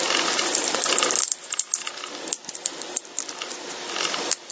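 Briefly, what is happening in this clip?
Flathead screwdriver prying around the seam of a Chipolo ONE Spot tracker's plastic case: faint scraping with many scattered sharp clicks of tool and plastic.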